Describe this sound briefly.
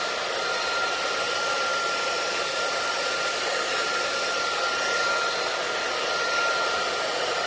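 Handheld hair dryer blowing steadily with a constant high motor whine.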